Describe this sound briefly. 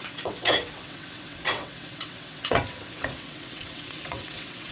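Onions and bacon frying in butter in a pan with a steady sizzle.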